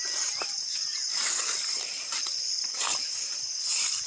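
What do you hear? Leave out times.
Steady high-pitched chirring of insects.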